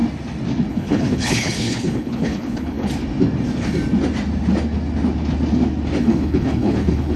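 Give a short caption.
Bangladesh Railway intercity passenger coaches passing close by at speed: a steady, loud rumble of wheels on rails with a clickety-clack over the rail joints.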